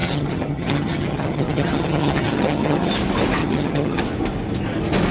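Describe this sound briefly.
Vintage tram car running along the track, heard from inside the car: a steady low rumble with irregular clicks and knocks from the wheels and the car body.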